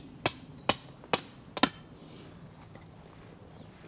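Six hammer blows on a metal drive rod, about two a second, driving a duckbill earth anchor into a creek bank.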